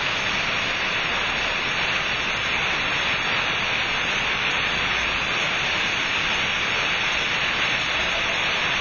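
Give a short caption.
Water gushing steadily into a ballast compartment inside a concrete immersed tunnel element as it is flooded to sink it, a constant rushing hiss.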